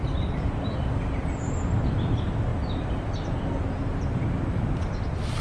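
Outdoor ambience: a steady low rumble with faint, brief bird chirps now and then. There is a short rush of noise near the end.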